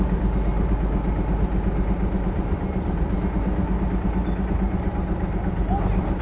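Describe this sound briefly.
Hino Profia tractor unit's diesel engine running steadily at low revs as the semi-trailer is manoeuvred slowly.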